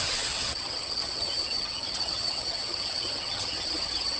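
Steady chorus of insects: several high, continuous tones held together without a break. A low rumble drops away about half a second in.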